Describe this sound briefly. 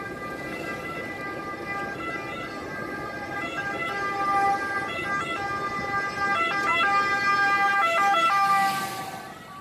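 Fire engine siren over the steady road and tyre noise of a moving car.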